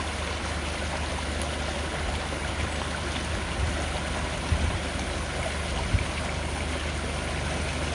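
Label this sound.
SUV engine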